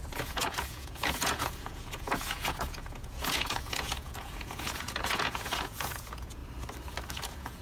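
Paper rustling as the pages of a handmade paper journal are turned and handled, with a few louder rustles spread through.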